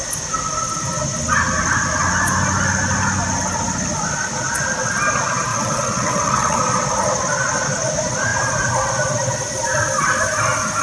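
A pack of hunting hounds baying as they run a trail, their long calls overlapping one another, with a steady high-pitched drone underneath.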